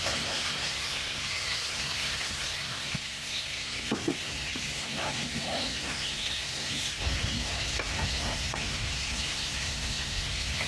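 Pieces of black pomfret deep-frying in hot oil in a large karai: a steady, dense sizzle. A metal spatula scrapes and knocks against the fish and pan a few times.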